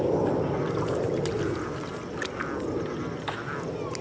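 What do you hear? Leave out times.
Outdoor lakeside sound: a steady rush that rises and falls, with scattered light clicks.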